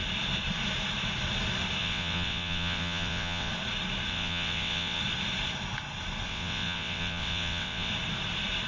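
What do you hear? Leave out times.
Motorcycle cruising at steady speed, heard from a camera mounted on the bike: engine drone mixed with wind rush.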